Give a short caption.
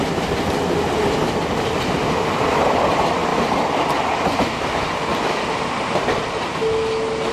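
Semboku 3000-series electric train pulling out of the station, its traction motor whine rising slowly in pitch as it gathers speed, over the steady rumble and clatter of wheels on the rails.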